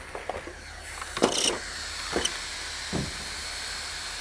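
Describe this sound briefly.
A few short knocks and clicks from an RC car's chassis being handled on a car's trunk lid.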